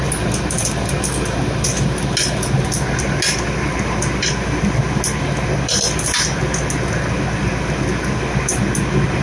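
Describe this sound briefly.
Metal ladle clanking and scraping against a stainless-steel wok as fried rice is stirred and scooped out.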